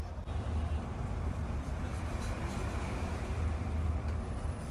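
Steady low rumble of road and tyre noise inside a moving electric bus, with no engine note.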